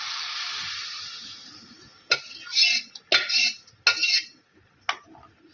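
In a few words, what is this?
frying batter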